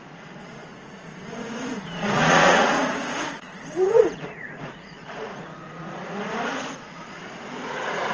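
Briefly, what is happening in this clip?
Large 800 mm X-Class racing drone (MaydayQuadWorks Patriot X on 12S) flying past overhead.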